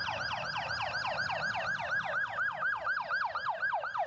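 Ambulance siren sounding in a fast repeating yelp, each note sliding down in pitch, about five times a second.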